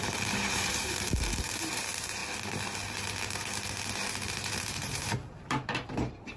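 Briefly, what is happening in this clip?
Hammer strikes clinking on steel angle-iron pieces, with stretches of steady crackling from stick (arc) welding as the pieces are tacked together.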